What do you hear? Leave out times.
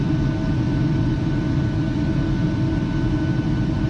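Steady cabin noise of a jet airliner in flight, with the engines and rushing air making a loud, even low rumble and a few faint steady whines above it.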